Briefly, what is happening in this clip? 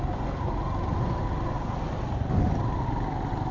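Small motorcycle engine running at low speed on a rough dirt trail, its pitch wavering up and down with the throttle over a steady low rumble, with a few short low thumps.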